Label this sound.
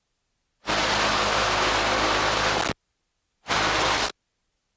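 ambient noise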